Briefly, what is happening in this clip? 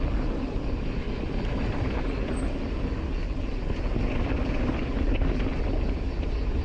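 Mountain bike riding down a dirt trail: continuous tyre noise and rattling of the bike over rough ground, with low wind rumble on the microphone.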